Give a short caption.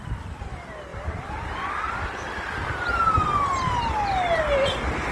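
Emergency vehicle siren: slow wails sliding down, up and down again.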